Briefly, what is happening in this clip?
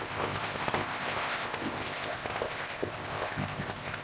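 Heavy rain falling onto a flooded street, a steady, even hiss of water.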